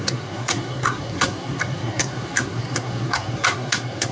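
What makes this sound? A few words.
batter mixing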